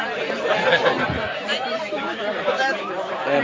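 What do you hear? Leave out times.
Several people chattering and talking over one another.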